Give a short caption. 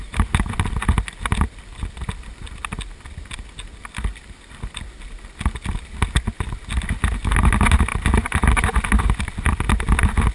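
Mountain bike rolling fast downhill on a rough dirt track: tyres on loose ground and the bike and camera rattling with constant knocks over the bumps, over a low rumble.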